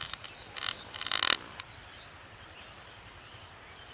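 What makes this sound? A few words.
birds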